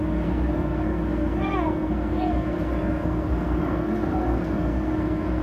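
Steady drone of an air-jet exhibit's blower with a constant hum, blowing plastic balls up into the air. A child's short high-pitched voice cries out about one and a half seconds in, with fainter ones later.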